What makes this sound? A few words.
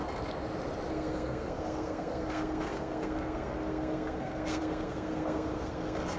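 traffic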